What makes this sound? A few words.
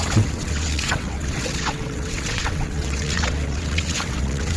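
water splash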